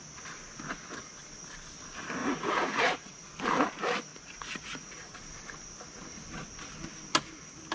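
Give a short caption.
A Cabela's folding camp cot being set up.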